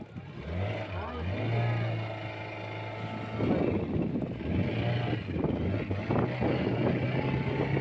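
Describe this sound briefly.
A tour boat's engine running steadily as the boat cruises.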